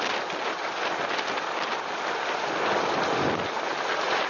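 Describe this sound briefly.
Marine Corps CH-53 heavy-lift helicopter running on the ground, its rotor and turbine noise loud and steady.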